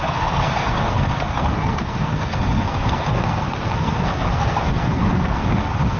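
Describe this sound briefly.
Miniature railway locomotive whistles.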